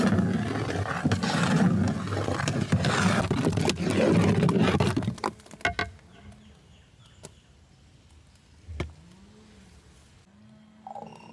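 Thick dragon fruit milkshake with lumps of ice cream being stirred and churned in a large aluminium pot, loud sloshing and scraping for about five seconds. It then goes quieter with a couple of knocks, and near the end milkshake pours into a glass tumbler, a short sound rising in pitch as the glass fills.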